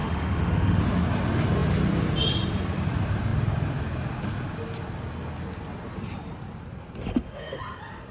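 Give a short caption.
A road vehicle passing by.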